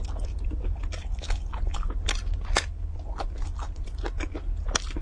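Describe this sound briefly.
A person chewing and biting into cheese pizza, close-miked: a quick, irregular run of crunching bites and chewing clicks, over a steady low hum.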